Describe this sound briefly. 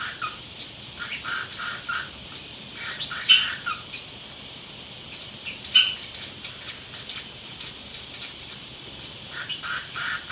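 Pacific parrotlet chattering to itself.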